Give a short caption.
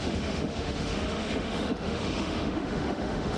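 A freight train rolls past close by, with a steady rumble of steel wheels on the rails. A few light clicks come later, as the trailing diesel-electric locomotive comes alongside with its engine running.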